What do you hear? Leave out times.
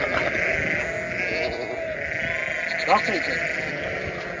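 A flock of ewes and lambs bleating continuously, many wavering calls overlapping, with a few knocks and clatters.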